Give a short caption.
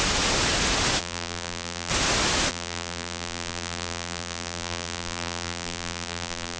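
Steady pink noise: an even, unchanging hiss spread across all pitches.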